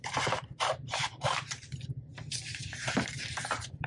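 Scissors cutting through a sheet of sublimation paper, a series of irregular snips.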